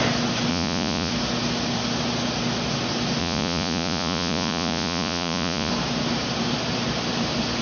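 A JR Kyushu 811 series electric train standing at the platform with its onboard equipment running: a steady low hum over an even rushing noise.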